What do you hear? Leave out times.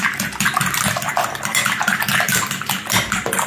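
Eggs being beaten with a fork in a glass bowl: a rapid, steady run of clicks as the fork strikes the glass.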